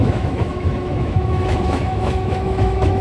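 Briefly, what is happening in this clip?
Inside a suburban electric local train running between stations: the wheels click over rail joints, and a steady whine rises slowly in pitch as the train gathers speed.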